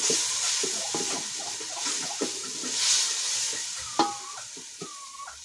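Onions, tomatoes and sweet pepper sizzling in a metal pot while a wooden spoon stirs them, the sizzle swelling with the strokes and dying down toward the end. A single sharp knock with a short ring about three and a half seconds in.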